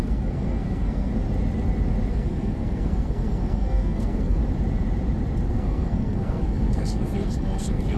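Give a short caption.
Steady low drone of a truck's engine and tyre noise heard from inside the cab while driving.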